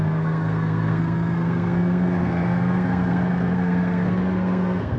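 Snowmobile engine running at a steady speed over a rushing noise, its pitch nearly constant; the engine tone drops away near the end.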